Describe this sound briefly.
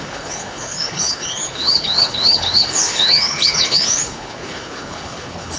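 Sayaca tanager singing.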